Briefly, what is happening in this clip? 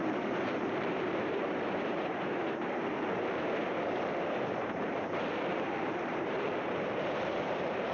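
Steady rushing noise on the deck of a moving river cruise boat: wind across the microphone over the drone of the boat and water.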